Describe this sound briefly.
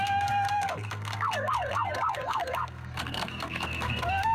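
Several emergency-vehicle sirens sounding together in a fast up-and-down yelp. At times a siren slides up and holds a steady wail before yelping again.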